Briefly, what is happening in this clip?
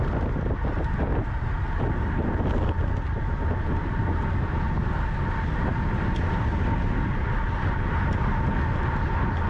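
Wind rushing over the microphone of a camera carried on a bicycle ridden at speed around a cycle track, a steady loud rush with a thin steady hum running through it.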